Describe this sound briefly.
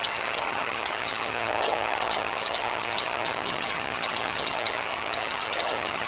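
Outdoor ambience.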